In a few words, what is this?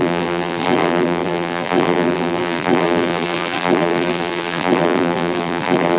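factory machine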